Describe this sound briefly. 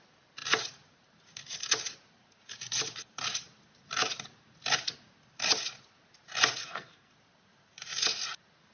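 Kitchen knife cutting onion on a plastic cutting board, each stroke a sharp crunching knock.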